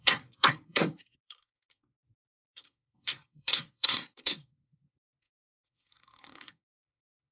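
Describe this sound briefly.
Small magnetic balls snapping together with sharp clicks as they are fitted into place by hand.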